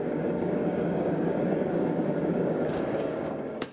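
A steady low roar of noise with no distinct strikes in it, cutting off abruptly at the end.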